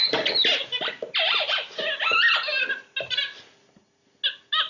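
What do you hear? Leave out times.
A puppy working a squeaky rubber toy in its jaws, sending out rapid, near-continuous squeaks that slide up and down in pitch.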